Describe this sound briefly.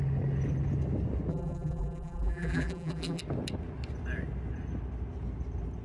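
Jeep engine running under way while driving, with road and wind noise in the cab.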